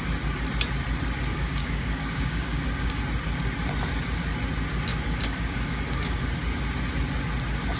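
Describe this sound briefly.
Steel hand scaler ticking and scraping against a dog's teeth as tartar is cleaned off, in short scattered clicks, over a steady low hum.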